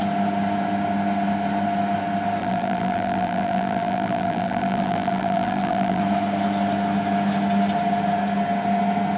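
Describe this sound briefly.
Beko WMP511 washing machine drum spinning at 300 rpm in the spin between rinses: a steady motor whine over the hum of the turning drum.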